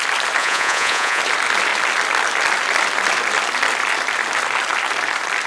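Audience applauding, a dense patter of many hands clapping that tapers and stops just before the end.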